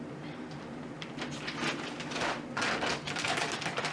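Plastic dog-food bag crinkling and rustling as it is lifted and handled: a dense run of quick crackles that starts about one and a half seconds in and grows busier toward the end, over a steady low hum.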